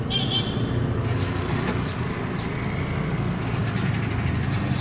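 Steady drone of road traffic with small birds chirping in short, thin notes, and a louder burst of high chirping about half a second in.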